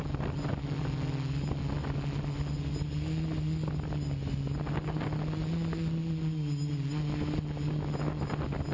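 Quadcopter's electric motors and propellers buzzing steadily as heard from the camera mounted on it, the pitch wavering slightly up and down as the throttle changes.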